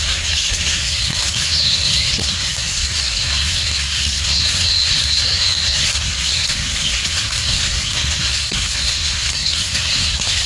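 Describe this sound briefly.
Small birds chirping high and steadily in the background, with a few sharp ticks.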